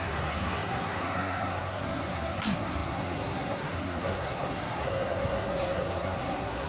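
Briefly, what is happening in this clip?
Tata Hitachi hydraulic excavator's diesel engine running steadily as the machine digs into a dirt mound, with a steady whine over the engine. A few sharp knocks come through.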